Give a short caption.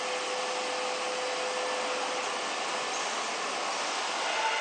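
Steady din of wire and cable factory machinery: an even rushing noise with a steady mid-pitched tone running through it.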